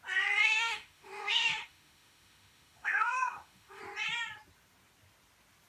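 A cat meowing four times, in two pairs: two meows in the first two seconds, then two more between about three and four and a half seconds in.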